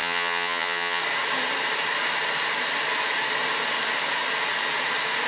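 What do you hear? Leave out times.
Bee vacuum's motor running steadily, sucking up honey bees.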